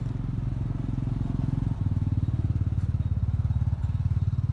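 A small engine running, with a low, rapid, even pulsing that grows louder about two seconds in.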